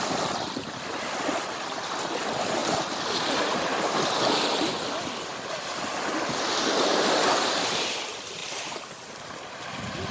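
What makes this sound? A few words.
sea waves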